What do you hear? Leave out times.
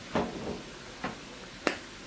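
Metal spoon knocking against the sides of a stainless steel pot while stirring shredded cabbage.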